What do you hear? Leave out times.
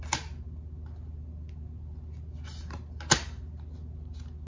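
Tarot cards being handled on a table.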